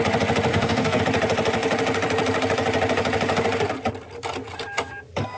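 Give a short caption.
Bernina 790 embroidery machine stitching an appliqué, a faint steady hum.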